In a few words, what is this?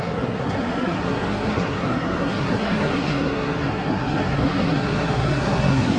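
steam train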